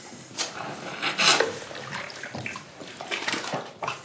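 Bathwater splashing and sloshing as people move about in a tub, in several short bursts, the loudest about one and a half seconds in.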